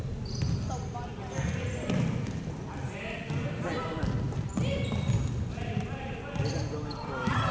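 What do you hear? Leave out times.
Basketball dribbled on a hardwood gym floor, sharp bounces echoing in a large hall, with indistinct voices calling during play.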